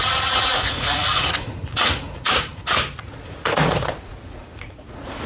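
Cordless impact driver running for about two seconds with a fast clatter, tightening a new starter motor's mounting bolt on a small motorcycle engine. It is followed by several separate sharp knocks.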